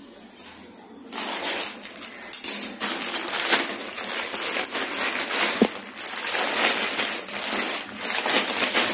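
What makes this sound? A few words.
plastic bag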